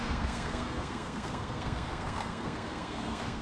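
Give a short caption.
Steady outdoor noise on a pebble and seaweed beach.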